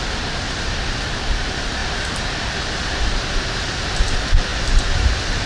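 A few faint computer mouse clicks over a steady low hiss, with one soft thump about three-quarters of the way through.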